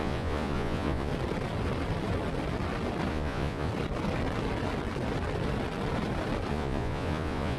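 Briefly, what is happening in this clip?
A motorcycle being ridden at a steady pace: constant engine, road and wind noise with no change in speed.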